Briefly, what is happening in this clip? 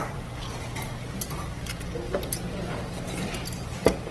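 Metal spoon and chopsticks clicking against rice and soup bowls while eating: scattered light clicks.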